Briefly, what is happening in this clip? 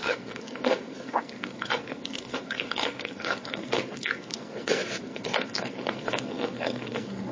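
A person chewing crunchy food close to the microphone.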